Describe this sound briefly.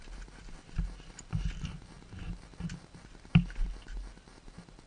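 Irregular low thumps and scuffs from a dirt bike being moved slowly on a dirt road with its engine not running.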